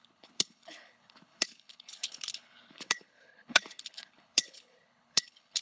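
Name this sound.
hammer blows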